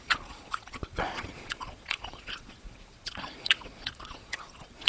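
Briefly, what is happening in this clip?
Close-up wet chewing and biting of juicy hallabong citrus segments.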